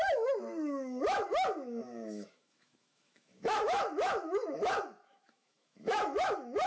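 German Shepherd dog vocalising in three bouts, a few seconds apart. Each bout is sharp barks that run into drawn-out, wavering howl-like notes.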